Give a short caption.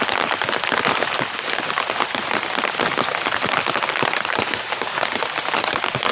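Steady rain: a dense, even patter of many small drops.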